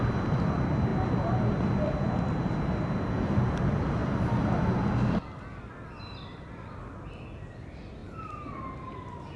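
Loud outdoor city background noise with indistinct voices, which cuts off abruptly about five and a half seconds in to a much quieter open-air hush. In the quieter part a distant siren wails, with a long falling sweep near the end.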